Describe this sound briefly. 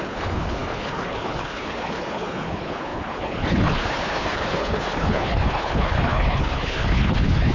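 Steady rushing wind on a mountainside.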